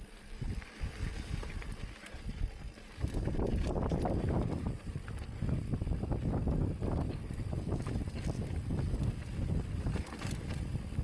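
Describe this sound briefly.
Mountain bike ridden over a rocky dirt trail: tyres rolling and clattering over rock, with wind on the microphone.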